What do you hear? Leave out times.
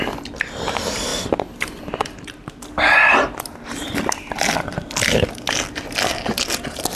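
Eating sounds: a person biting and chewing food, with fresh lettuce leaves rustling as they are wrapped and small clicks as food is handled.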